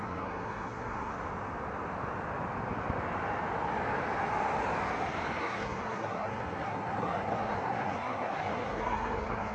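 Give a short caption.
Jet airliner's engines heard across the airfield.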